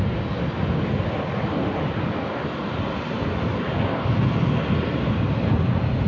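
Embraer E175 regional jet's twin turbofan engines at takeoff power as it lifts off and climbs out: a steady low rumble with a broad hiss.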